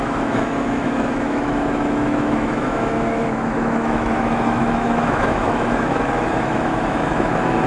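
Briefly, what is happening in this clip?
Race car's engine heard from inside the cockpit, running hard on track. Its pitch climbs steadily and drops sharply at each gear change, several times over.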